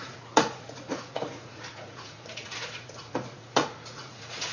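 Computer mouse clicking as lines are drawn in a CAD program: several sharp, irregularly spaced clicks, two of them louder, over a steady low electrical hum.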